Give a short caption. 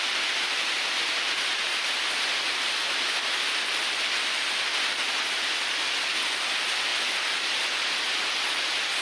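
Oxy-acetylene welding torch, run on acetylene from a carbide generator, hissing steadily with its flame on the aluminium crankcase.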